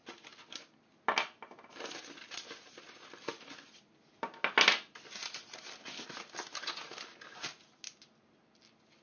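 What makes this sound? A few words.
paper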